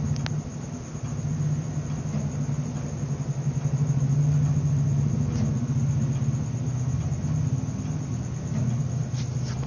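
Crickets trilling steadily at night over the low hum of an engine running, which grows louder toward the middle and then eases off a little. A few faint clicks.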